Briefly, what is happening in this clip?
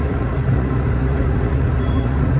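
Dover traction passenger elevator, modernized by ELCON, travelling upward. Inside the cab it gives a steady low hum and rumble of the car in motion.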